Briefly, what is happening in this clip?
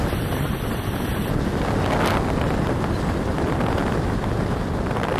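Wind buffeting the microphone of an action camera held out in tandem paraglider flight.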